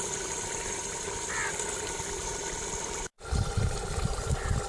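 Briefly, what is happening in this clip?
Chicken pieces and spice masala frying in oil in a clay pot, a steady sizzling hiss.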